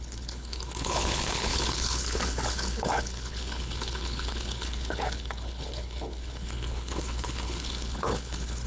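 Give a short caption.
Knife chopping mushrooms on a wooden cutting board in scattered knocks, over a soft sizzle of diced onion sweating in olive oil in a soup pot.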